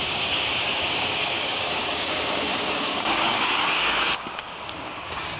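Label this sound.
noise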